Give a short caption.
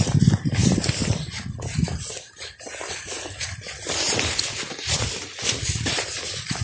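A measuring wheel rolling and footsteps moving over grass and dry leaves, with irregular clicks and rustling.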